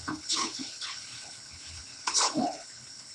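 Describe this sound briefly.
Perforated steel spatula clattering and scraping against a metal kadai while stirring chilli powder into chicken pieces, over a steady hiss of the chicken frying in oil.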